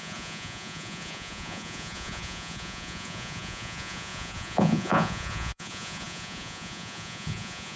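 Chicken broth simmering in a stainless steel pot, a steady low bubbling hiss. Two sharp knocks come about four and a half seconds in, and salt is poured in near the end.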